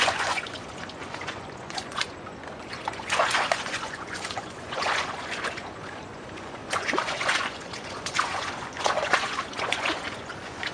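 Hands sloshing and splashing through shallow muddy water, groping along the bottom for crabs, in irregular bursts every second or two.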